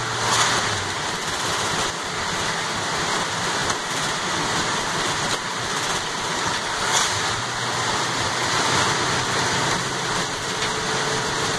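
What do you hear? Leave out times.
Inside a moving bus on a rain-wet road: a steady hiss of tyres and spray with the engine's low hum underneath.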